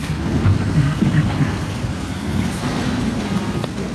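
Muffled low rumbling and shuffling noise as people move about a room, with no clear voices.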